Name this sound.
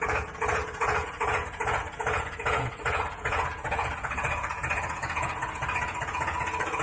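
tractor engine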